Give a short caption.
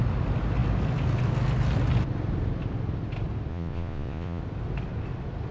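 Small motorbike engine running, with wind buffeting the microphone.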